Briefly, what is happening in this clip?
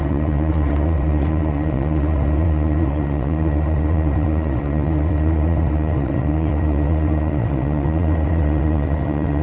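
Boeing 737-900ER's CFM56-7B turbofan engines at climb power, heard inside the cabin.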